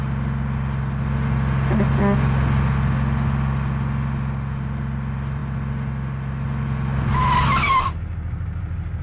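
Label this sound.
bus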